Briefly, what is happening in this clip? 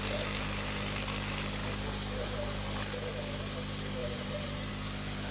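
Electric air pump for aeration humming steadily with a continuous hiss, supplying oxygen to a shallow basin of eel fry, which needs it running around the clock.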